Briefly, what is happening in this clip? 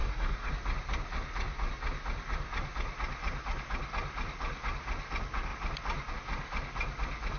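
Small fishing boat's engine idling steadily, a low, rapid chugging with no change in speed.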